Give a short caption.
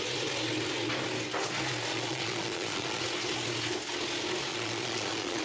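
Water running from a wall tap into a plastic bucket: a steady rush with a low hum, and a few sharper splashes as hands rinse a cloth in the stream.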